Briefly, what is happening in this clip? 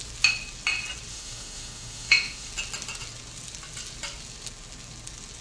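Korean beef steak sizzling on a teppanyaki griddle, with metal spatulas clinking against the hot plate now and then.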